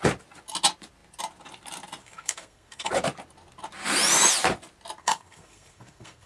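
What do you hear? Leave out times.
Electric hand drill boring through the white plastic desoldering-gun holder in four short bursts, the motor whine rising as each burst starts and falling as it stops. Between the bursts there are light clicks and taps of hand tools and parts being handled.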